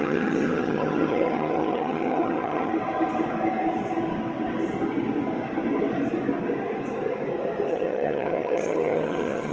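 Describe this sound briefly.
A steady mechanical drone with a faint hum running through it.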